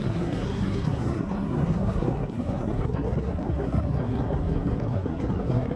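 Steady wind buffeting the microphone, a loud rumbling noise that flutters unevenly.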